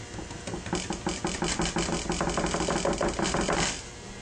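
A butter knife tapping quickly through salt dough against the work surface as the outline is cut: a run of short taps, about seven a second. It grows louder and stops abruptly about three and a half seconds in.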